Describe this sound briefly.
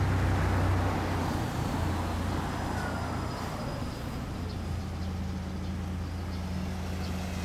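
Kawasaki ZRX1200R's inline-four engine idling through a Nojima FASARM titanium racing exhaust.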